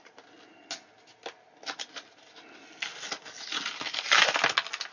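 Pokémon card booster pack being torn open by hand, its foil wrapper crinkling: a few light clicks at first, then crackling tearing that grows loudest near the end.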